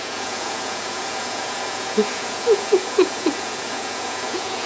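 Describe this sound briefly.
Vacuum cleaner running steadily.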